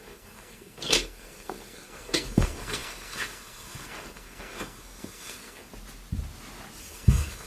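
A few scattered light knocks and clicks in a small room, with the loudest, a low thump, near the end.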